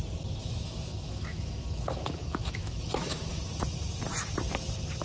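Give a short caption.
Tennis ball struck by rackets during a rally on a hard court.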